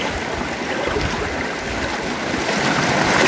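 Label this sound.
sea waves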